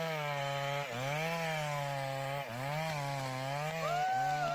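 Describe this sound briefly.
Two-stroke chainsaw running at high revs while cutting into the trunk of a standing tree.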